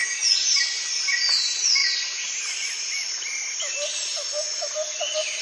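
Birds chirping over a steady hiss of outdoor ambience, with short repeated calls and quick falling whistles. From about three and a half seconds in, a lower note repeats rapidly, several times a second.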